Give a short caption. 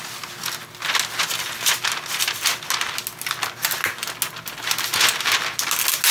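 Parchment baking paper crinkling and rustling as it is pulled from its roll, torn off and handled, in irregular bursts with short pauses.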